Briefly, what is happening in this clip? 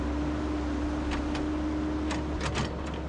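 Caterpillar 312 hydraulic excavator's diesel engine running steadily as it digs.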